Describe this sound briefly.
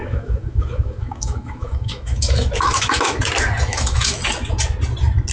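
Chrome-finish trading cards being flicked through by hand, the stiff cards giving faint, irregular clicks and slides as they rub and tap against each other.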